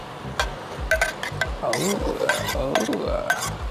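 Steel ladle tapping and scraping against a stainless steel pot as cooked rice is spooned in. The taps are short, sharp and metallic, coming irregularly about two a second.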